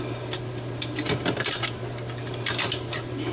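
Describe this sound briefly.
Aluminium foil tape crinkling, crackling and tapping as it is handled and pressed onto the plastic inner wall of a refrigerator, many short irregular clicks.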